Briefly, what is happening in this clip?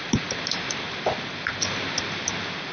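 Computer keyboard keys clicking faintly as someone types: a string of short, irregular taps.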